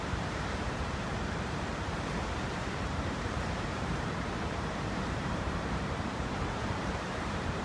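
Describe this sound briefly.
Cumberland Falls in flood: a steady, unbroken rush of swollen river water pouring over the wide falls and churning in the pool below, high water after heavy rainfall.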